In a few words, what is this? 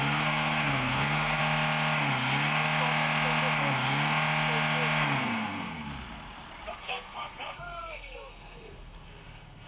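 car engine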